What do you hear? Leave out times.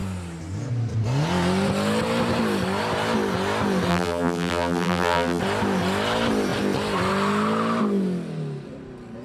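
Drag-racing car engines revving hard, the pitch climbing and dropping again and again. A rear tire spins in a smoky burnout with tire squeal.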